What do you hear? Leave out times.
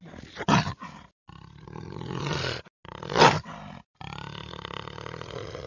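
Cougar (puma) vocalising: a series of about a dozen short, rough calls with brief gaps between them.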